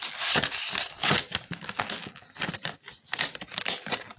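Clear plastic blister packaging crackling and crinkling as it is pried and peeled off its cardboard backing, in irregular sharp clicks and snaps.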